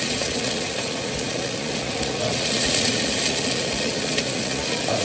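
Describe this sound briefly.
Carrots and potatoes frying in hot oil in a pan: a steady sizzle, over a steady low hum.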